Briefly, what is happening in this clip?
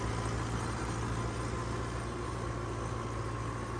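Tractor diesel engine running steadily while driving, heard from the driver's seat.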